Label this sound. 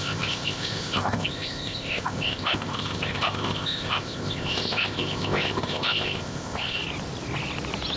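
rooster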